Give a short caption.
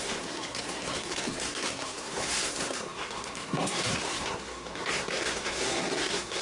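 Scattered rustling and small knocks from things being handled.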